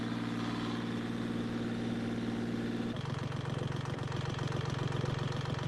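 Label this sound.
diesel engine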